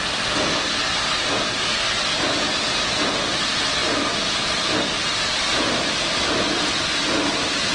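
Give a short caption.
Orenstein & Koppel five-coupled (0-10-0) Luttermöller-type narrow-gauge steam locomotive working.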